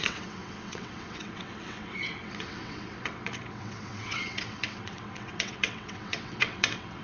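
Small screwdriver working a wire into a plastic screw terminal block: irregular sharp clicks and light scrapes, with a couple of brief squeaks.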